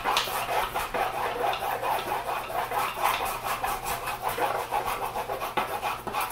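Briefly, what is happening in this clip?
Stockmar beeswax stick crayon rubbed on its side back and forth across paper, a steady run of quick, even scratchy strokes as a broad area is coloured in.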